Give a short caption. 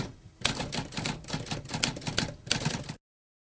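Typewriter keys clacking in a rapid run of strikes.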